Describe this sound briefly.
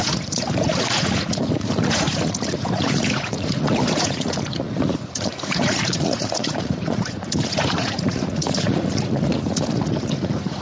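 Inflatable rubber dinghy being rowed: water splashing and lapping against the rubber hull, with irregular knocks and splashes from the oars and wind on the microphone.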